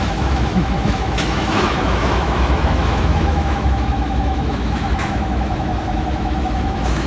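A backhoe loader's diesel engine running steadily with a constant high whine, as its bucket crushes a stall of corrugated sheet metal, with a few sharp knocks of metal and debris giving way.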